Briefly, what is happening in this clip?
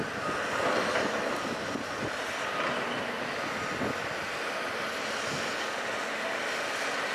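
Hydraulic excavator's diesel engine and hydraulics running steadily as it swings and loads rock into an articulated dump truck.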